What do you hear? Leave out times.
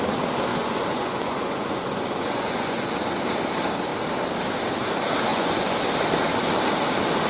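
Ocean surf breaking and washing, a steady rushing noise.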